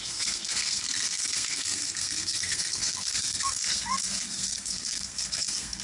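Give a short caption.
Puppies suckling and scrambling under a standing mother dog: quick, irregular small clicks and rustles.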